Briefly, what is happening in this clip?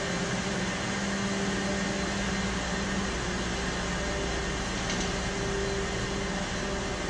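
Loud, steady engine-room machinery noise of a large bulk carrier at sea, its Wärtsilä RT-flex82T seven-cylinder two-stroke main engine running alongside pumps, with a steady hum throughout.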